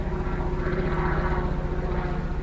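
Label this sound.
engine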